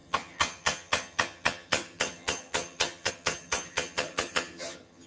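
A rapid, even run of sharp striking blows, about four a second, some twenty in all, followed by one more strike near the end.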